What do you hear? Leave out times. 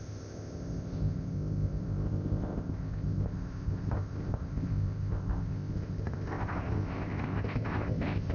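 Wind blasting on a GoPro's microphone while skiing down a groomed piste, a loud steady low rush. Over it, the skis' edges scrape and hiss on the packed, corduroy snow in irregular strokes as the skier turns.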